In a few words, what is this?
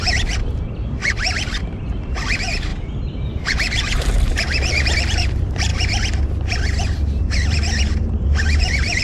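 fishing reel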